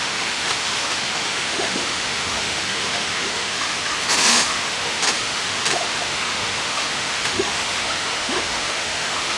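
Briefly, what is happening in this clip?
Steady hiss of running water.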